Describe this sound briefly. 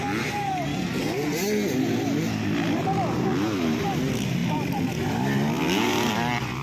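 Several motocross dirt bike engines revving up and down and overlapping as the bikes race over a dirt track, with a crowd's voices mixed in.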